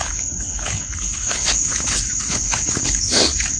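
Footsteps on a woodland trail, irregular scuffs and crunches, over the steady high chirring of crickets.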